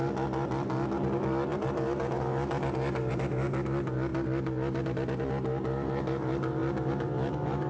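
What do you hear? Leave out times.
Motorcycle engines held at high revs while spinning their rear tyres in burnouts, a loud steady engine note that wavers in pitch a couple of times as the throttle changes.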